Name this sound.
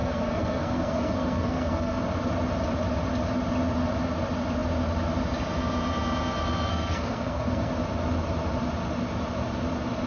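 smoker fan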